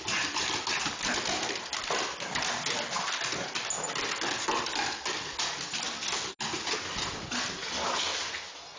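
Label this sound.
dog paws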